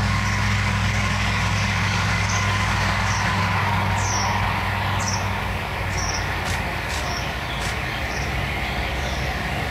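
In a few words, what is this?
train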